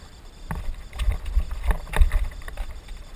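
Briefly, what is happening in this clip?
Mountain bike rolling over a rocky scree singletrail.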